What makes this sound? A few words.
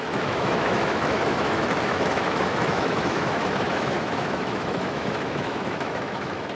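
crowd applause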